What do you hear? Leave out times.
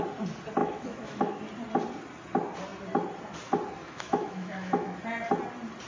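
Fetal heart monitor's Doppler speaker playing a baby's heartbeat.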